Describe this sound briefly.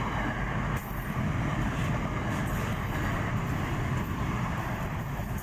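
Intermodal freight train's container wagons rolling past close by: a steady, loud rumble of steel wheels on the rails.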